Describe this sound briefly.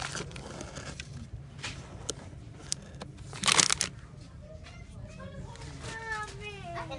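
Crinkling and rustling handling noise in several short bursts.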